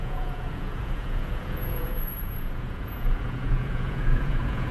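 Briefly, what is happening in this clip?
Street ambience with motor traffic running past and a steady low rumble.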